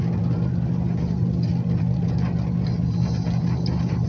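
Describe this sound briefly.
A parked car idling, heard from inside the cabin as a steady low hum, with rain on the windshield.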